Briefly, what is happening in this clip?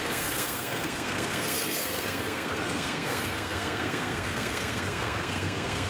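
Double-stack intermodal freight train's cars rolling past close by at speed: a steady loud rumble with steel wheels clacking over the rail joints.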